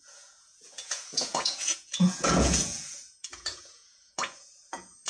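Kitchenware clinking and knocking: a plate of fish set down on the gas stove with a heavy knock about two and a half seconds in, then short sharp clicks of metal kitchen tongs.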